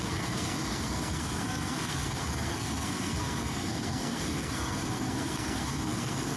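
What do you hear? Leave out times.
Steady outdoor background noise: a low, fluctuating rumble under an even hiss, with no distinct events.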